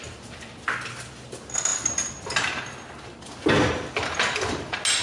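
Metal clunks and rattles from a transmission and floor jack being worked into position under a car, with one loud knock about two thirds of the way through and a brief high squeak near the two-second mark.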